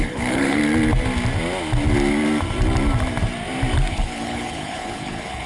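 Dirt bike engine heard from the rider's own bike, revving up and falling off again and again as the throttle is worked over the track. Heavy wind buffeting and thumps hit the microphone.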